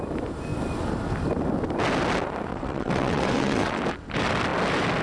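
Wind buffeting the microphone of a camera on a moving motorcycle, over the bike's running engine and road noise. The noise drops briefly about four seconds in.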